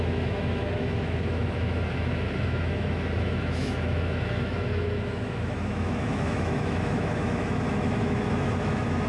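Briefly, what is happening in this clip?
Hydraulic crawler excavator's diesel engine running steadily under digging load, a constant low drone.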